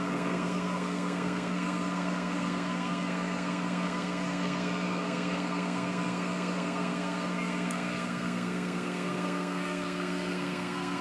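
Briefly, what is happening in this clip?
Aquarium equipment running: a steady electrical hum made of several fixed tones, unchanging throughout.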